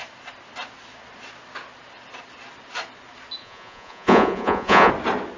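Handling noise from a dryer lint screen and its lint: a few faint taps and ticks, then about four seconds in two loud scraping rustles as the screen is handled.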